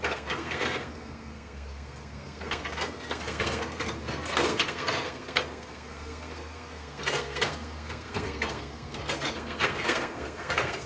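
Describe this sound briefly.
Caterpillar 320B hydraulic excavator's diesel engine running steadily while the bucket digs and scrapes through dry soil, with frequent knocks and clatters of the steel bucket and tumbling clods.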